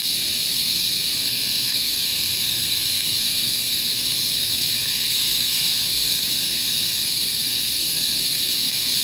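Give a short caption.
TIG welding arc on mild steel, a steady high hiss as filler rod is fed into a gap in a poor fit-up joint.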